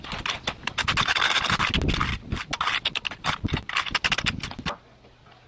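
Fan-shaped leaf rake scraping through sawdust and bark chips on dirt in quick repeated strokes, stopping abruptly about five seconds in.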